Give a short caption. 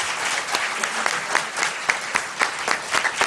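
A large audience applauding steadily.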